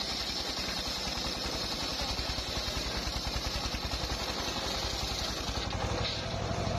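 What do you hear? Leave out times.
Homemade engine-driven circular sawmill ripping a hardwood log lengthwise, the blade cutting with a steady high hiss over the running engine.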